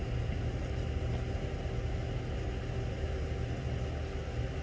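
Steady low hum with faint hiss, unchanging throughout: room tone with no distinct events.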